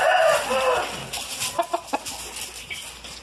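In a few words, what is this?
rooster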